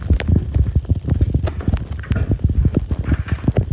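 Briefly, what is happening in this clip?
Handling noise from the camera being picked up and moved.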